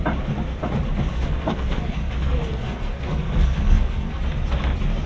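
Railway carriage rolling along the track, heard from inside the observation saloon: a steady low rumble with irregular knocks and clicks from the wheels over the rails, and indistinct passenger chatter.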